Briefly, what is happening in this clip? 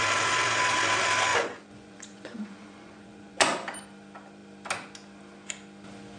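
Janome DC 4030PR sewing machine winding a bobbin.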